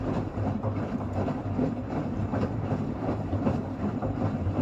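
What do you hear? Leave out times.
Beko bPRO500 washing machine tumbling its wash.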